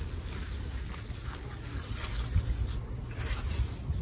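Wind rumbling on the microphone, with faint wet squelches of minced lamb being kneaded by hand.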